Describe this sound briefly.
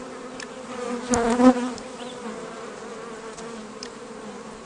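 Honeybee colony humming steadily over an opened hive.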